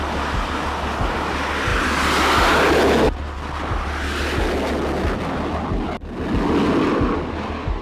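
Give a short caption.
Jet engine noise of a T-45 Goshawk's Rolls-Royce Adour turbofan at high power on a carrier flight deck, with some wind on the microphone.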